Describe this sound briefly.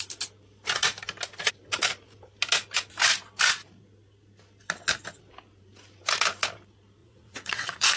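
Sharp clicks, snaps and taps of a plastic pencil box being handled: buttons pressed, the lid and pop-out drawers opened and shut, items set down.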